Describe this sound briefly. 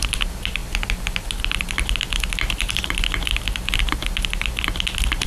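Fast, continuous typing on a TKC Portico mechanical keyboard with lubed and filmed Everglide Water King linear switches and ePBT keycaps, built without silicone dampening in the case.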